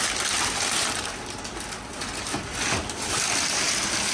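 Plastic wrapping bag crinkling and rustling in irregular bursts as it is pulled off and bunched up.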